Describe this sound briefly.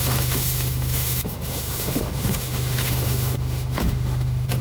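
A Subaru Legacy sedan's engine idling with a steady low hum.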